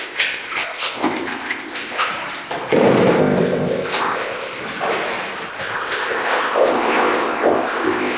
Audun-le-Tiche, France - Flooded tunnel
Exploring a flooded tunnel. We are trying to reach another district, but it's impossible because it's totally flooded.